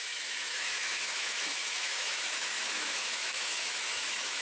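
Steady sizzling hiss from a hot pot as a ketchup, soy sauce and sugar sauce is poured onto frying onions, tomatoes, carrots and peppers, swelling about a second in as the sauce hits the pan.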